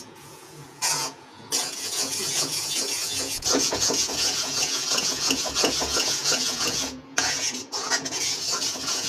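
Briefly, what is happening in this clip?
Metal spoon scraping and stirring a thick gram-flour and sugar-syrup batter against a metal kadhai.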